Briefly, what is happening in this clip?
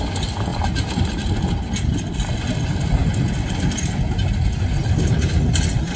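Diesel engine of a heavy goods truck running, a steady low sound throughout.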